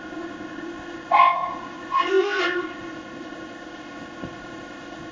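Steam locomotive whistle sounding two blasts, a short one and then a longer one, over a steady background hiss.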